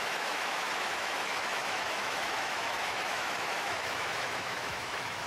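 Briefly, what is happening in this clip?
Large arena audience applauding. It swells up at once, holds steady.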